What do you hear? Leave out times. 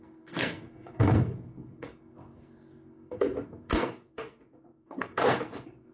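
Irregular plastic knocks and clicks, over a dozen of them, as the plastic housing of a CNY portable embroidery machine is handled and lifted off. A faint steady hum runs underneath.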